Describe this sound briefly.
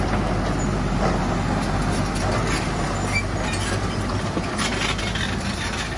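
Diesel engines of a small crawler bulldozer and a dump truck working under load, with scattered clanks.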